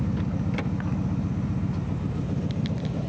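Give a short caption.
A 350 V8 crate engine idling, heard through headers and a dual exhaust with glass-pack mufflers, with a low, steady note that has a real nice sound to it. The idle pitch rises slightly a couple of times.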